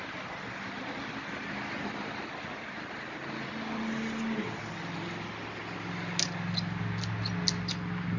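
Road traffic: a steady wash of tyre and engine noise from passing vehicles, with one engine's hum growing louder in the last few seconds. A quick run of five or six sharp clicks comes about six seconds in.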